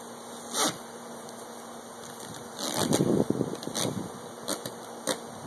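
Honeybees humming steadily and faintly, while hands rustle and scrape against a cardboard box. The handling noise is loudest from about two and a half to four seconds in, with a brief rustle about half a second in and a few short clicks after.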